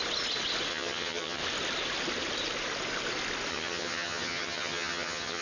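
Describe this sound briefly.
Forest stream flowing steadily, with songbirds singing over it in several short trilled phrases.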